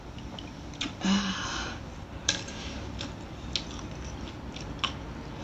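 Close-up eating sounds from a bowl of baso aci (tapioca meatball soup). A short slurp of broth from a spoon comes about a second in, followed by chewing with a few faint sharp clicks.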